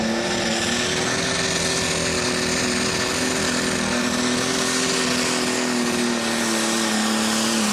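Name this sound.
tractor engine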